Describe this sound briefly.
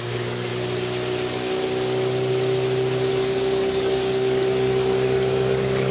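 Outboard motor on a small fishing boat speeding up.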